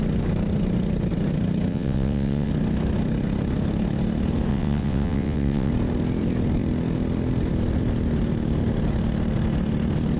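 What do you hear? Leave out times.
Racing kart engine running under way at steady, high revs.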